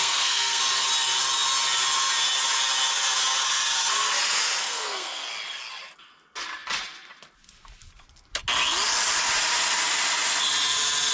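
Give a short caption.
Angle grinder with a cutoff wheel cutting steel diamond plate, a loud steady scream.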